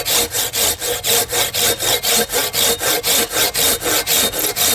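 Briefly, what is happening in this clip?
Silky folding saw cutting through a dead branch by hand, in brisk, even back-and-forth strokes.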